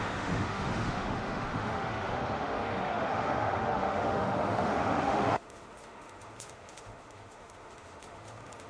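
A loud, steady rushing noise, like wind on the microphone or road traffic, cuts off abruptly about five and a half seconds in. After it comes much quieter sharp crackling and popping from burning dry grass and brush in a forest ground fire.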